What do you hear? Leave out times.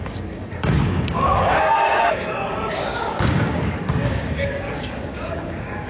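A volleyball being struck hard during play, sharp slaps of serves and attacks echoing in a large hall, about four hits in all.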